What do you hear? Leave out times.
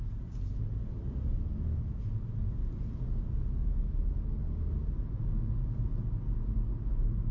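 Hyundai Kona Hybrid driving on city roads.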